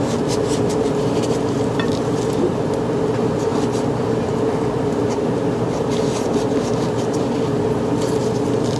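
Small knife paring the skin off a ripe pawpaw: faint, irregular scraping and slicing strokes over a steady hum.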